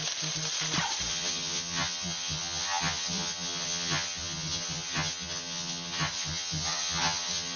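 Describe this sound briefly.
Food sizzling steadily on a charcoal grill: a constant high hiss as the burgers cook.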